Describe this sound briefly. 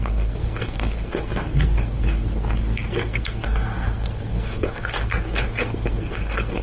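Close-miked chewing and biting of a chicken tikka wrap: soft wrap and chicken chewed with many small wet mouth clicks and smacks, and a few louder bites.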